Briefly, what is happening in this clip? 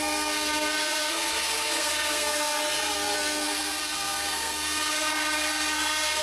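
RC scale AH-64 Apache helicopter's motor and rotors running steadily: a high, constant whine with many overtones that swells and eases slightly in loudness.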